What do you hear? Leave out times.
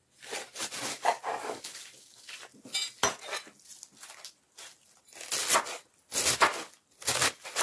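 Crisp white cabbage being broken apart by hand.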